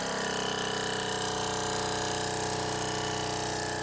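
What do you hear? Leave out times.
Porsche-branded portable tyre air compressor: a few clicks.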